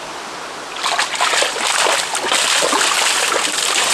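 A Dutch shepherd splashing and pawing in a muddy trail puddle: an irregular run of wet sloshes and slaps that starts about a second in and keeps going.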